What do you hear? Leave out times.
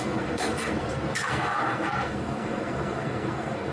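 Spoon stirring in a stainless steel pot, with a few clinks against the pot.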